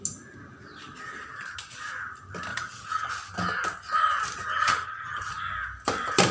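Crows cawing over and over in a steady series. Scattered sharp clicks and scrapes of scissors cutting the packing tape on a cardboard box come through with them.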